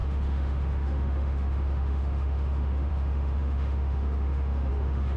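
Tractor engine running steadily under load as it pulls a hay rake: a constant low drone with no change in speed.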